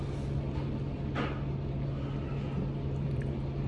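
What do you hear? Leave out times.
Steady low hum of the room with scattered light clicks and scrapes of a spoon against a ceramic soup bowl during eating.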